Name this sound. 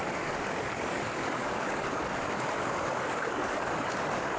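river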